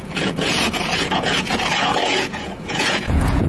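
Plastic ice scraper scraping freezing-rain ice off a car windshield, heard from inside the car, in repeated rasping strokes. A low rumble near the end.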